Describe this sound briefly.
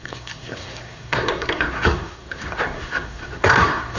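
Plastic clicks and snaps from a Synology DS418play's tool-less drive tray: a hard drive is clipped into the tray, and the tray is slid into the bay and pushed home, with handling rustle between. The clicks come thicker.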